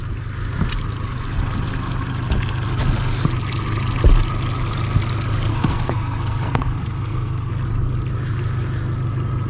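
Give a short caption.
Steady low hum of a boat motor running.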